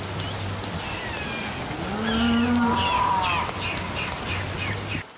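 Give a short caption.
Title-sequence soundtrack.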